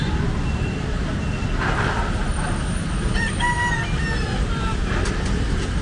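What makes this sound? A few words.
rooster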